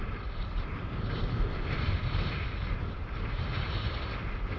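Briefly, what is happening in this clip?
Steady, loud wind buffeting an action camera's microphone just above choppy sea, mixed with water washing around the board.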